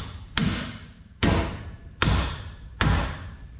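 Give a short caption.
Hammer striking steel.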